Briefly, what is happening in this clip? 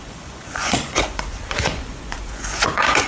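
Playing cards being turned over and slapped down one at a time onto a glass tabletop pile.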